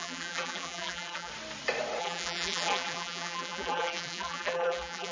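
Fried eggs and pancakes sizzling on an electric griddle, a steady frying hiss, with a spatula scraping and tapping against the griddle a few times.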